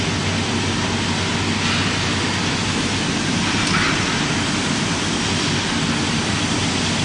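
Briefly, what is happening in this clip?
Automatic TIG seam welding machine welding: a steady hum and hiss from the welding arc and power source over workshop noise.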